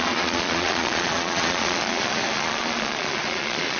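DF11 diesel-electric locomotive and its 25Z passenger coaches passing through at speed without stopping: a loud rushing of locomotive and wheels on rails. It is loudest about one and a half seconds in, as the locomotive goes by, then eases a little to the steady rolling of the coaches.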